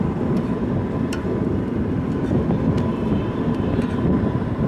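A steady low rumble with a steel spatula clicking and scraping now and then against a hot iron griddle as a paratha is pressed and turned; the loudest click comes about four seconds in.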